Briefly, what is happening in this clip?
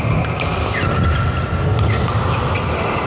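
Badminton play on a sports-hall court: sneakers squeaking on the court surface, heavy footsteps thudding, and the crack of rackets hitting the shuttlecock.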